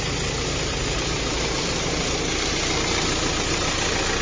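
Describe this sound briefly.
Minibus engine idling steadily, a low steady rumble.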